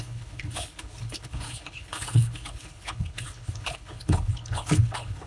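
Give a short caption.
Young pug puppies scuffling and play-wrestling on fleece bedding: scattered soft taps, scrapes and mouthing sounds.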